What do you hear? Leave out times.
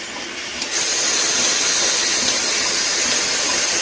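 Steam locomotive venting steam with a steady hiss, over a few faint steady tones.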